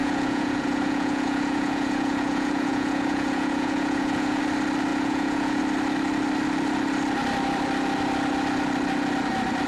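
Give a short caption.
Small four-stroke gas engine of a 2024 Phatmoto Rover motorized bicycle running steadily while riding at cruising speed.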